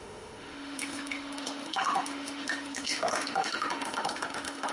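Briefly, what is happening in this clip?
Green gelatine-thickened soda slime poured from a jug into a glass.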